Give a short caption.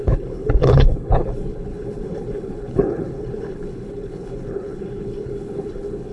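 Underwater sound picked up through an action camera's waterproof housing: a steady muffled drone.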